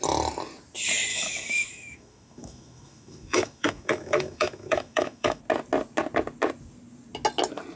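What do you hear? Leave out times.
A short low noise and a hissing sound.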